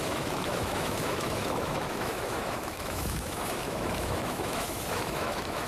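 Strong wind and rain buffeting a small open boat and its rain tarp as it crosses a choppy lake, a steady rushing noise with wind on the microphone.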